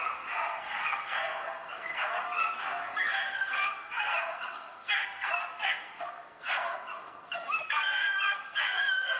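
A pack of hunting hounds baying, several voices overlapping in continuous drawn-out cries, as they run a hare's track.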